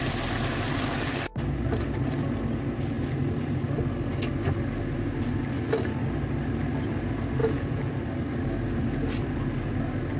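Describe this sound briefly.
Sweet and sour pork sizzling in a wok as it is stirred with a spatula, with a few sharp knocks of the spatula on the pan, over a steady low hum.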